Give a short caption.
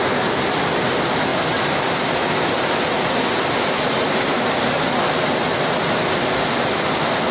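A river in flood, overflowing and rushing down a town street: a steady, unbroken rush of moving water.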